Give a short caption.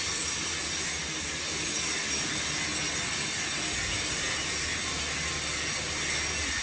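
Workshop machinery running steadily.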